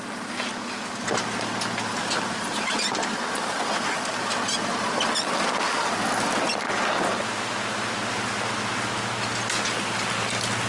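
Truck engine running steadily at low revs, with several sharp knocks and rattles scattered through and a louder, rougher stretch in the middle.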